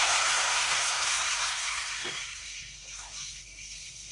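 Buttermilk and gram-flour batter poured into a hot kadai of fried onions and spices, hissing and sizzling as it hits the hot pan. The sizzle fades over about three seconds to a faint, quieter pour as the liquid fills the pan.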